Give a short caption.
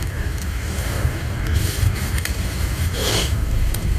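Charcoal grill with shellfish cooking on the grate: scattered sharp pops and clicks of crackling coals and heated shells.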